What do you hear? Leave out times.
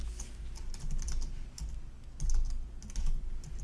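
Typing on a computer keyboard: quick keystrokes in irregular runs as a terminal command is entered.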